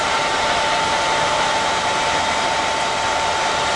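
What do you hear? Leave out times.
Eurocopter EC130 helicopter's turbine engine and rotor heard from inside the cabin: a loud, steady rushing noise with a constant high-pitched whine.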